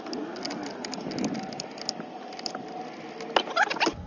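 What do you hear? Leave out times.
Irregular metallic clinks and clicks of a socket wrench with an extension working the 10 mm terminal bolts on a car battery.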